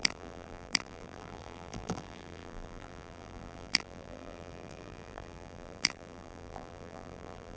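A few separate, sharp clicks of a computer mouse and keyboard, about five spread over the span, with faint room hiss between them.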